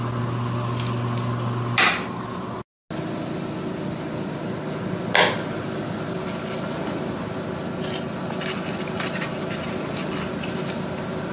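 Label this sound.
electric motor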